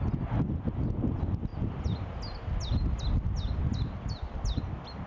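Low, irregular thudding and rumbling, the loudest sound, with a bird calling over it from about one and a half seconds in: a run of about nine short whistled notes, each falling in pitch, roughly three a second.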